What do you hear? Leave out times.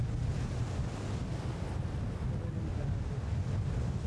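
Wind buffeting the microphone in a steady low rumble.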